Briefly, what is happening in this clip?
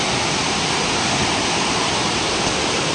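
Water of a rocky forest stream cascading over boulders.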